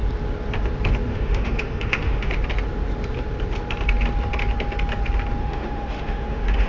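Computer keyboard typing: a quick, irregular run of key clicks that starts about a second in.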